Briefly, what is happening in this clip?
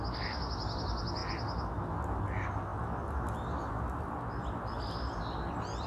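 Birds singing.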